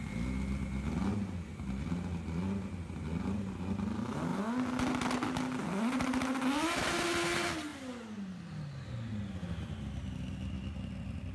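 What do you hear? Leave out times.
Drag car's engine idling steadily.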